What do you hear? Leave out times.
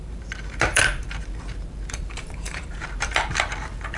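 Light clicks and taps of small plastic parts being handled: fingers working a small motor and its cracked clear plastic bracket out of a robot's plastic wheel housing. The clicks are scattered.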